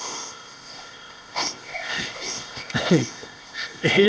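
Short breathy vocal sounds and wheezy breaths close to the microphone: a hissy breath at the start, then from about a second and a half in a string of brief sounds, each sliding down in pitch.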